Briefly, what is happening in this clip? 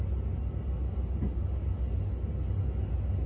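Airport apron shuttle bus running, heard from inside the passenger cabin: a steady low engine and road rumble.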